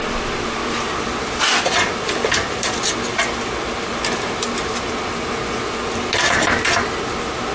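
Small metal hardware clinking and rattling on a workbench as bolts are fitted to a metal part by hand. A short run of clicks comes about one and a half seconds in and a louder burst of clatter near the end, over a steady low hum.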